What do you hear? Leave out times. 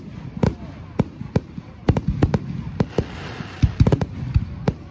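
Aerial firework shells bursting at close range, a dense string of sharp bangs in quick succession.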